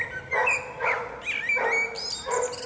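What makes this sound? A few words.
dog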